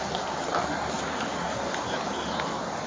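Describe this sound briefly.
Steady hiss of rain on wet pavement, with a few sharp clicks.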